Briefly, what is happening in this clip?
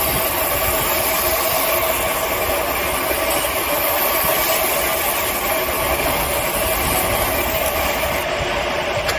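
Wood lathe running.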